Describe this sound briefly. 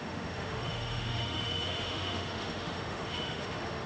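Dense city road traffic running steadily, with many short vehicle horns beeping on and off throughout, often several at once.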